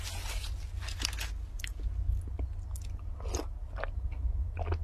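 Close-miked eating: plastic gloves and wrap crinkle as the food is handled, then a series of sharp biting and chewing sounds, and swallowing gulps from a drink near the end. A steady low hum runs underneath.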